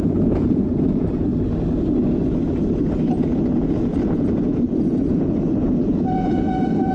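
Skyline Luge gravity cart rolling down a concrete track: a steady rumble from its wheels on the concrete. A steady high-pitched tone is held for about a second near the end.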